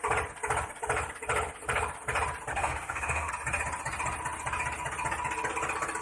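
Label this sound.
tractor engine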